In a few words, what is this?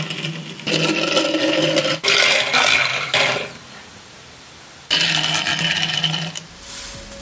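mechanism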